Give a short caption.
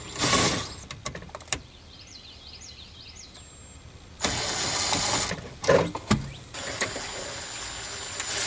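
Cordless drill-driver spinning in four short runs, backing out the mounting screws of a trailer brake controller under a pickup's dash, with clicks and knocks of handling tools and plastic parts between the runs.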